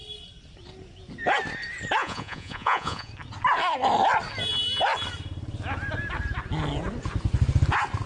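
A dog barking and snarling at its own reflection in a mirror, several sharp barks in the first half. About halfway in, a low steady engine hum comes in as a motorcycle passes.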